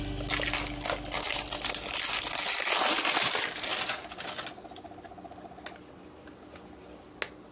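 Thin plastic wrapping crinkling and crackling as it is peeled off a small plastic toy slime barrel, dense for about five seconds, then a few light plastic clicks as the lid is worked loose.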